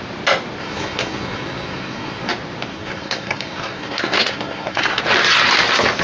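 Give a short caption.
Sheets of paper carrying flattened barley straw strips being handled: rustling of the paper in several bursts, with scattered sharp clicks and taps.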